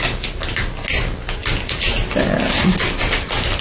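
Handling noise from a makeup brush and its packaging: a few scattered light clicks and taps.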